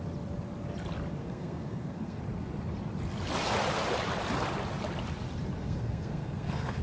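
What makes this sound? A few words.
ocean waves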